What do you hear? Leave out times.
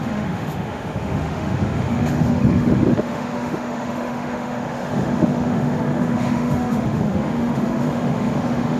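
Vehicle engine noise at a fire scene.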